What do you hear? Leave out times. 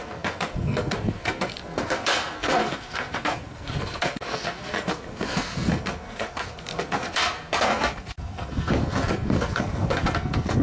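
Enjoi Whitey Panda skateboard doing flatground flip tricks on concrete: repeated sharp pops of the tail and clacks of the board landing, with the wheels rolling between them.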